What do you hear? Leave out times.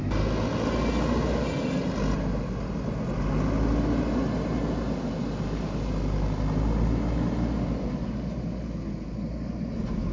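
JCB 3DX Super backhoe loader's diesel engine running steadily while it levels earth.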